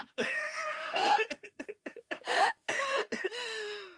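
People laughing and coughing in irregular breathy bursts, ending in one long drawn-out vocal sound near the end.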